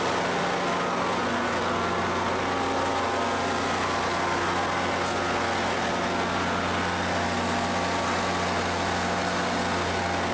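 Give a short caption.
Diesel locomotive engine idling with a steady, loud drone, heard up close beside the locomotive.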